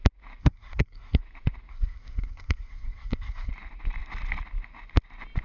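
Wind rumbling on the microphone, with a run of sharp clicks: about three a second at first, then more widely spaced.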